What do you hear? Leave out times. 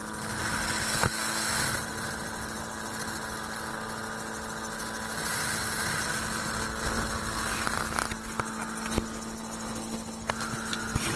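Magni M16 autogyro's engine droning steadily in flight, heard from the open cockpit with wind rushing past; the wind noise swells and fades at times.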